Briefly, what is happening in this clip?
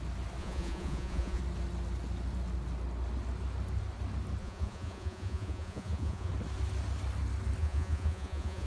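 Motorboat engine running steadily under the load of towing a tube, with the wake churning behind the stern.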